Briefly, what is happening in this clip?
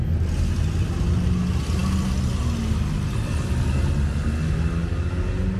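Classic car engines running at low revs close by.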